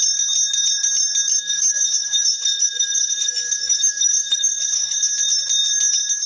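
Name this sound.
temple bell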